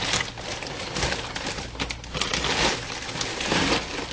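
Plastic bag crinkling and rustling in irregular bursts as it is handled and opened and its contents are pulled about.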